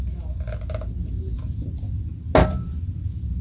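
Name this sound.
sieve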